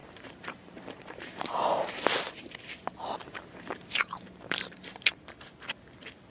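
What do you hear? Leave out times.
Close-miked mouth sounds of eating rice with fish curry and fried fish by hand: chewing and crunching.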